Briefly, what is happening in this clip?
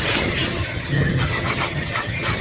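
Pen scratching on notebook paper as chemical formulas are written out, in short strokes.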